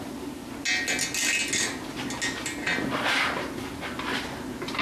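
An 8 mm Allen bit on a ratchet loosening a threaded oil galley plug in an engine block, giving a sharp metallic clink about a second in, then scattered clicks and clinks as it is worked.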